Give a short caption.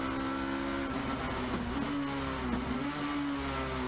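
BMW touring car's engine heard from inside the cockpit at racing speed, climbing in pitch through the revs and dropping at each gearshift, over and over as the car accelerates and slows through corners.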